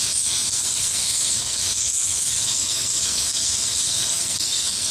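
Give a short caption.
Beef smash burger patties frying in a pan, a faint steady sizzle with light crackles. The cook feels the pan should be hotter by now.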